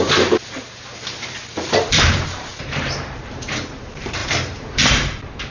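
Interior house door being opened and pushed shut, heard as three short noisy bumps and swishes a couple of seconds apart.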